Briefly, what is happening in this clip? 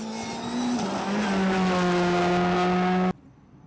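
Škoda Fabia R5 rally car's turbocharged four-cylinder engine pulling hard at full throttle.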